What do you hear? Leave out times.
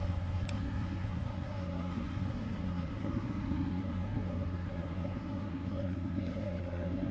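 Jet boat's engine running steadily: a constant low hum with several steady tones above it.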